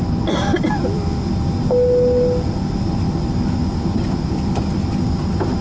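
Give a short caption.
Steady low rumble and hum of a parked airliner's cabin air system.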